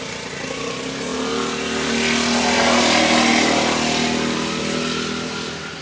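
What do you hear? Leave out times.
A motor vehicle engine passing by.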